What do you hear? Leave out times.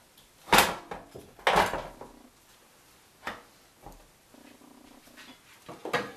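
Sharp knocks and clatters of a Zelmer electric grill being handled.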